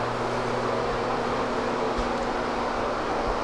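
A steady low hum with an even airy hiss from room ventilation, sounding in a small tiled bathroom.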